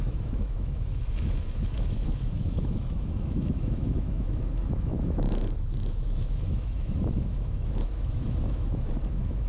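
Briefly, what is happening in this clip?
Steady wind buffeting the microphone, a heavy low rumble, with a few short knocks or rattles scattered through it.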